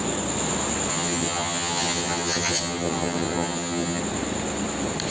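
Steady high-pitched background whine over a low hiss, with a few faint clicks in two pairs, a little before halfway and near the end.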